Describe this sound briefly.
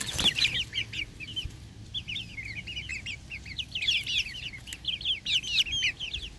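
A flock of half-grown chicks peeping continuously, with many short, high, falling chirps overlapping one another.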